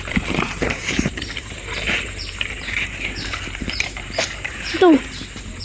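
Leaves and twigs of a dokong tree rustling and brushing close against the phone as it moves through the foliage, a dry irregular scratching, with a short spoken word near the end.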